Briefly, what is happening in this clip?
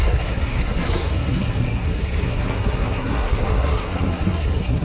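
Wind rushing over the microphone of a mountain bike riding down a dirt trail, a steady low buffeting rumble mixed with tyre and trail noise.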